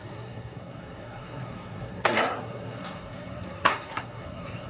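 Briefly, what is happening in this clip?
Disposable aluminium foil pan handled and set down on a countertop.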